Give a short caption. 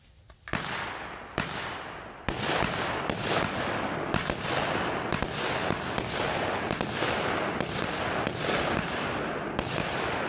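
A 25-shot, 25 mm consumer fireworks battery firing in rapid succession.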